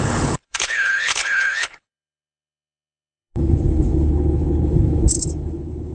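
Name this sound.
car interior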